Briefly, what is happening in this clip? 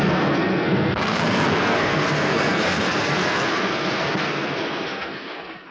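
Quarry rock blast.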